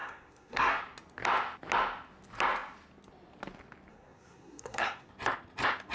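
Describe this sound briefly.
Kitchen knife chopping on a wooden cutting board. A slower run of strokes comes first.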